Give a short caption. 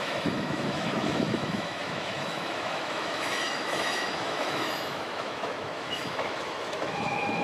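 Yellow ZSSK class 813 diesel railcar unit running past, its engine and wheels on the rails growing slowly louder, with some wheel squeal.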